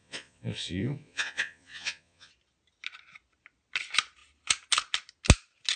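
Sig Sauer P365 slide being slid onto its frame (FCU): a run of sharp metal-on-polymer clicks and clacks as the parts are fitted, growing busier toward the end, with one strong snap near the end as the slide seats.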